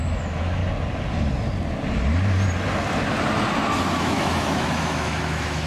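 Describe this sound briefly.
Heavy diesel trucks driving past: road trains and prime movers, their engines running with a deep steady drone, mixed with tyre and wind noise.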